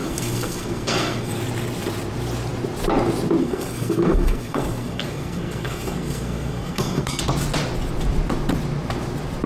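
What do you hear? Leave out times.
Kitchen food-prep handling: scattered knocks and clatters of gloved hands, trays and utensils on stainless steel worktables as dough is shaped and filled.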